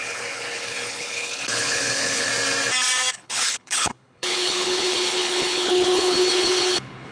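Power tools running in quick edited clips: a CNC router running steadily, then after a few abrupt cuts an oscillating multi-tool buzzing steadily as it cuts plywood, stopping near the end and leaving faint room noise.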